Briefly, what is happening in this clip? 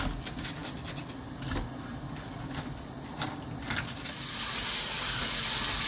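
Scattered light knocks of stainless-steel pots and bowls over a faint steady hum while blanched cabbage is scooped out into cold water.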